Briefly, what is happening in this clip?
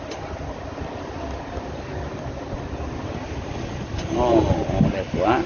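Wind and road noise inside an open-sided shuttle bus driving along a street.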